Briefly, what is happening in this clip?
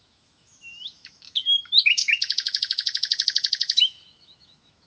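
A small songbird singing.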